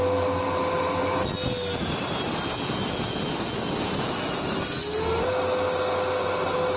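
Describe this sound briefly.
Homemade table saw running: a circular saw blade under a plywood top gives a loud, steady machine noise with a constant whine.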